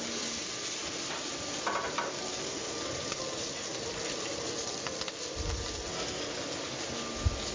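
Head-on shrimp sizzling steadily in canola oil in a screaming hot pan, with a few light clicks of metal tongs moving them in the pan. A couple of dull low thumps come in the last two seconds.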